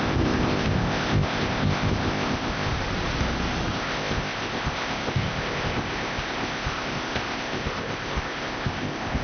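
Steady rushing noise of a tidal bore's waves breaking as it travels up the river, mixed with wind buffeting the microphone.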